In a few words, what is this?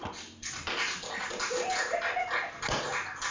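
smack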